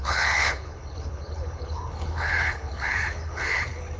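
A crow cawing four times: one longer caw about half a second in, then three shorter caws in quick succession in the second half, over a low steady hum.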